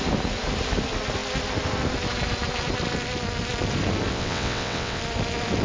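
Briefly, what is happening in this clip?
3DR Solo quadcopter's electric motors and propellers whining in flight, the pitch wavering up and down as the motors change speed, over a hiss of rushing air.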